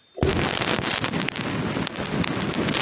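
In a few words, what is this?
vinyl record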